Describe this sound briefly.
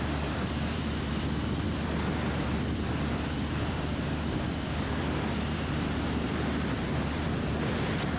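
Wind noise on a camera mounted outside a Jodel DR1050 light aircraft in flight, with the steady low drone of its piston engine and propeller underneath.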